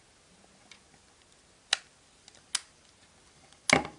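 A few sharp clicks and taps from the plastic casing of a Kyocera Echo smartphone being handled and turned over in the hands, the loudest just before the end.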